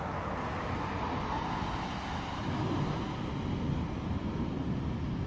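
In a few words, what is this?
thunder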